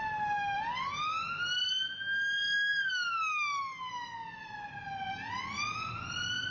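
Police car siren on its wail tone, the pitch gliding slowly down, up, down and up again in long sweeps of about two seconds each.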